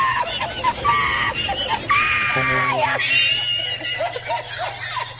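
A very high-pitched, squeaky voice squealing and crying out, with one call held for about a second near the middle, mixed with laughter.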